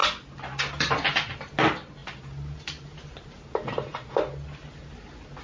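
Irregular clicks, knocks and rustles of objects being handled close to the microphone, over a faint low steady hum.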